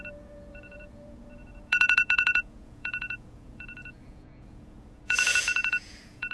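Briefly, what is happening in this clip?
Smartphone alarm going off: repeating bursts of quick, high two-pitch beeps, some bursts louder than others.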